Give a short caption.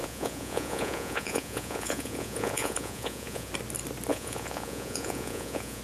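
Close-miked chewing of a Hostess Snoball, a marshmallow-and-coconut-covered chocolate cake. The chewing is soft and sticky, with many small irregular clicks.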